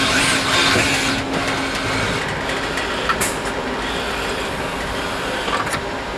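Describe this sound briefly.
Adept SCARA robot arm running through its movements, its motors giving a steady mechanical hum and whine that shifts as the arm starts and stops.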